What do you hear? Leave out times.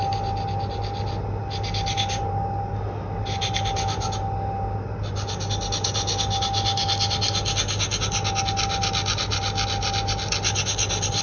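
Steel knife blade (K390) being stroked back and forth on a Venev F240 diamond sharpening stone: several short runs of quick scraping strokes.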